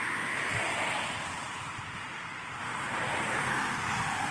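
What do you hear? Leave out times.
Cars driving past on a wet road: the hiss of tyres on wet asphalt swells and fades several times.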